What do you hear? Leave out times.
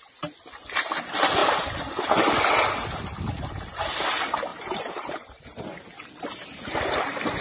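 Wet mud splashing and squelching in uneven bursts as elephants shift, lie and walk in a mud wallow.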